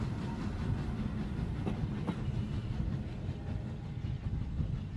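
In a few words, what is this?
steam train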